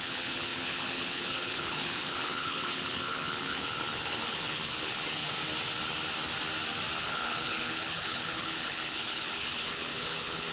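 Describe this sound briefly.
Bajaj Pulsar 200 NS single-cylinder engine at racing speed, with wind rushing over the bike.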